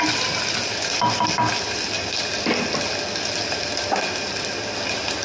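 Chopped garlic, ginger, curry leaves and mustard seeds sizzling steadily in hot oil in a pressure cooker as they are stirred with a wooden spatula, with a few sharp knocks of the spatula against the pot, three quick ones a little over a second in.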